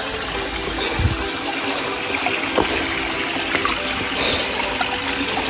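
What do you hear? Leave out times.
Small rocky stream trickling over stones, a steady water sound.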